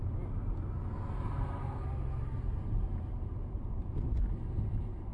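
Steady low rumble of a car's engine and road noise, heard from inside the cabin.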